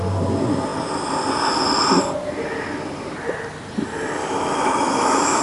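A man puffing on a tobacco pipe: two long airy draws through the stem, each about two seconds, with a breath of smoke blown out between them.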